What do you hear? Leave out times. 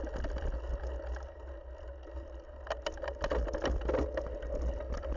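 Mountain bike ridden fast over a bumpy leaf-covered dirt trail, heard from a handlebar-mounted camera: a low rumble with a steady hum, tyres crunching through dirt and leaves, and the frame rattling and clattering over bumps.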